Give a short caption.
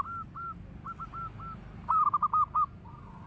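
Zebra dove (perkutut) cooing.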